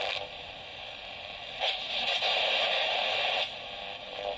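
Shortwave static and hiss from the small loudspeaker of a cheap Rocka 11-band radio (a Kchibo KK-9813 clone) on the 16-metre band. The hiss swells in two stretches, dropping back in between, with a few crackles about one and a half seconds in.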